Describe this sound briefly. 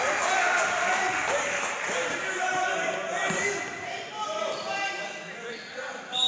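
Basketball game in a gym: a ball bouncing on a hardwood court and sneakers squeaking on the floor, over spectators' voices.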